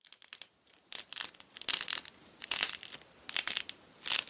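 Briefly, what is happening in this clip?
Hands squeezing, pressing and pulling slime, making quick runs of small crackles, clicks and crunches.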